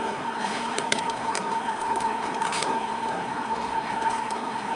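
A few faint crackles and clicks as a knife presses into the crisp, browned skin of a freshly roasted chicken, over a faint steady high whine.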